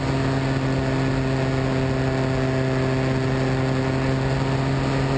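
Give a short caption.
Petrol engine of a radio-controlled Piper L-4 Grasshopper model plane opened up to full throttle.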